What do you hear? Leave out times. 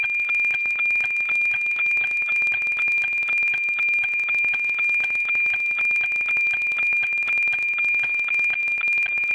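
NOAA-19 weather satellite's APT image signal on 137.1 MHz, demodulated to audio.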